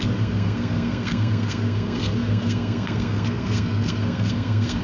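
Short scraping strokes on a metal bolt's threads, roughly two a second at an uneven pace: old thread locker and silicone gasket eliminator being cleaned off. A steady low hum runs underneath.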